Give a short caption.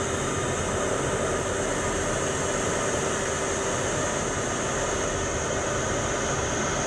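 Steady cockpit noise of an F-16 fighter jet in flight, heard inside the closed canopy: the jet engine and rushing air, with a few faint steady tones.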